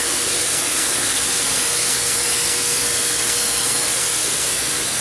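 Electric-motor power-spray pump running while water jets from its spray-gun lance: a steady hiss with a steady hum underneath.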